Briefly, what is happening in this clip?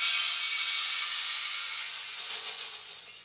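Dry grains poured from a glass jar into a metal rice-cooker pot.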